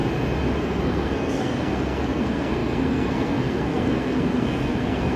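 Steady low rumble of indoor room noise, with no distinct events; it cuts out for an instant just after the start.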